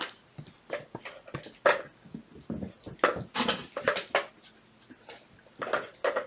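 Young kittens giving short, irregular mews and squeaks in clusters, with a louder run in the middle and another near the end.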